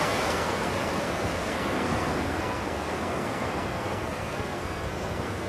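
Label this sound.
ambient noise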